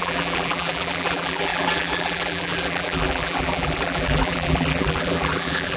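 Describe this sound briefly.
Shallow river rushing steadily over stones and riffles, with wind buffeting the microphone in gusts.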